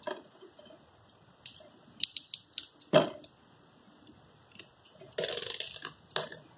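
A plastic DVD case being handled: scattered sharp plastic clicks and crackles, a quick run of clicks about one and a half seconds in, a dull knock about three seconds in, and a longer crinkling rustle around five and a half seconds in.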